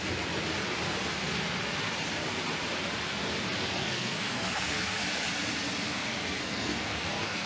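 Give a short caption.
Hornby OO gauge model trains running round the layout track, a steady running noise of wheels on rails and small motors.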